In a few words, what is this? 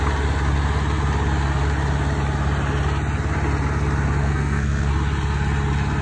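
construction machine engine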